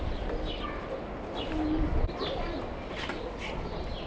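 Birds calling: a run of short, falling chirps repeated every half second or so, with a low dove-like coo about two seconds in.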